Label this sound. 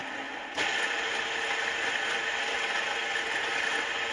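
mixer motor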